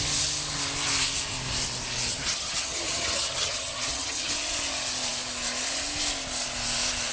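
Super Stock pulling tractor's turbocharged diesel engine running at full power as it drags the weight-transfer sled down the track. The engine note wavers up and down under a loud hiss.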